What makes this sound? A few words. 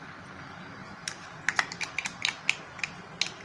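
spoon and cup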